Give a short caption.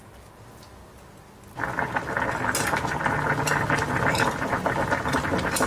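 Small saucepan of sugar and soy-sauce liquid with pieces of fried tofu boiling.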